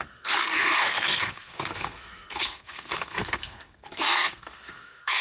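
Maxace slip-joint folding knife blade slicing through a sheet of printer paper: a long rasping cut near the start, then four shorter cutting strokes.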